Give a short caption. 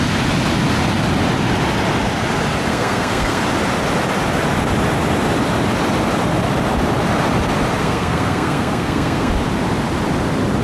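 Small waves breaking and washing up a sandy beach at the water's edge: a continuous rush of surf and foam that swells louder a couple of times.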